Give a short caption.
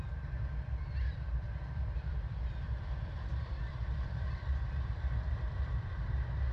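Train rolling past: a steady low rumble of wheels on rails.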